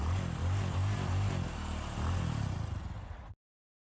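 Bipolar NEMA 17 stepper motor (42HD2037-01) stepping as a rotary encoder is turned by hand, giving a pitched hum that wavers up and down with the turning speed. It stops suddenly about three and a half seconds in.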